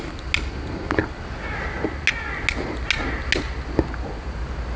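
Steel striker hitting a flint, sharp clicks: two strikes, a pause of about a second and a half, then four more in quick succession about twice a second, with a few fainter knocks between. The sparks are thrown onto a piece of tinder-fungus trama layer rubbed with wood ash to catch an ember.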